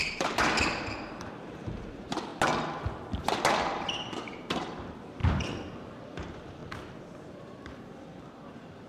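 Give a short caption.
Squash rally on a glass court: a dozen or more sharp cracks of racket strikes and the ball hitting the walls, with short squeaks of shoes on the court floor.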